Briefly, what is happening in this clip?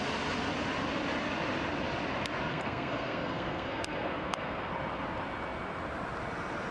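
Twin-engine jet airliner on final approach passing low overhead: steady loud jet engine noise.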